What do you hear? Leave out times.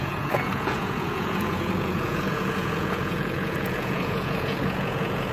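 Pickup truck engine idling steadily with a low hum.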